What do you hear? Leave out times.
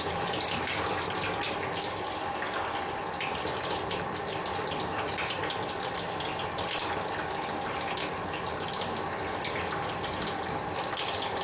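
Water pouring steadily in thin streams onto a budgie and the cage floor beneath it, with fine splashing and dripping as the bird bathes.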